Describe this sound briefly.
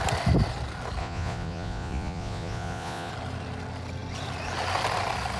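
Eachine EAT10 brushless RC truck driving on an asphalt street.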